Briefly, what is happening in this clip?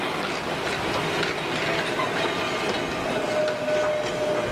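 Blackpool's Illuminated Western Train, an electric tram made up of a mock steam locomotive and a carriage, running past on street rails. Its wheels rumble steadily on the track with scattered clicks.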